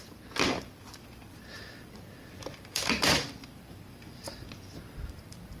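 A few short, sharp plastic clicks and taps as multimeter test probes are handled and pressed against an SAE connector: two near the start and a close pair about three seconds in.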